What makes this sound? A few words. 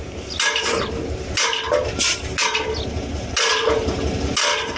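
hammer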